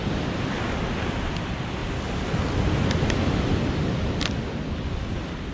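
Small sea waves breaking and washing up a sandy, pebbly shore in a steady rush of surf, with wind rumbling on the microphone.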